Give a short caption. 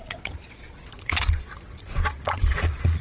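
Pool water sloshing and slapping against a camera held half-submerged at the surface, with a few sharp slaps scattered through.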